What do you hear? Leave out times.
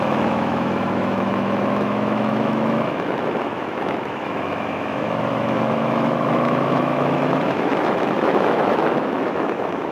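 Buell XB9SX's air-cooled V-twin engine heard from the bike while riding.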